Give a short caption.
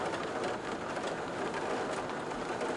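Heavy downpour with hail, a steady hiss thick with quick ticks of drops and hailstones striking a window pane and sill.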